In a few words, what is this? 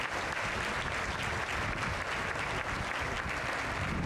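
applause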